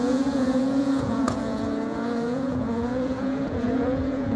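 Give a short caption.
Several rallycross race cars' engines running hard around the circuit, their notes rising and falling as they rev through the corners and accelerate.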